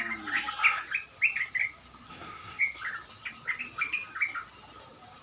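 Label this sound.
birds, cow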